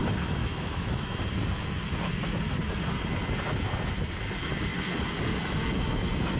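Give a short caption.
Enduro motorcycle engine running while riding over rough ground, with a heavy low rumble and a few short knocks.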